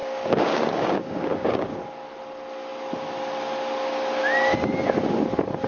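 1995 Lennox HS29 4-ton condensing unit running, its Copeland reciprocating compressor and condenser fan giving a steady, loud hum. Gusts of the fan's discharge air buffet the microphone twice, about half a second in and again near the end.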